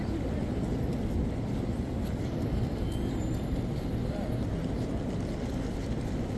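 Outdoor station-forecourt ambience: a steady low rumble of city background noise with faint, indistinct voices of passers-by.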